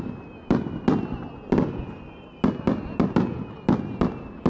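Starmine fireworks: a rapid, irregular string of about ten sharp aerial shell bursts, some in quick pairs, each trailing off in echo. A faint high whistling tone sounds under the bangs.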